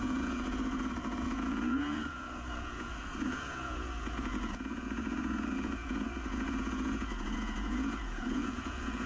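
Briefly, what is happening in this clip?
Off-road motorbike engine running under load on a trail, its pitch rising and falling over and over as the throttle is worked, over a steady low rumble.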